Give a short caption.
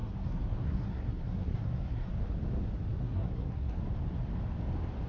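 Wind buffeting a motorcycle-mounted action-camera microphone at riding speed: a steady, heavy low rumble with the bike's running sound buried in it.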